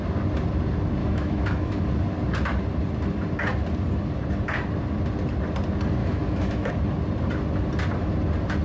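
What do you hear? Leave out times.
Indesit IDC8T3 condenser tumble dryer running: a steady motor and drum hum, with irregular sharp clicks and knocks from the clothes tumbling in the turning drum.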